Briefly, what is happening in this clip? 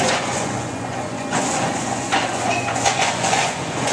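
Brokk 180 demolition robot's hydraulics running with a steady hum while its grapple grabs broken concrete, the chunks knocking and clattering against each other and into a steel trash bin.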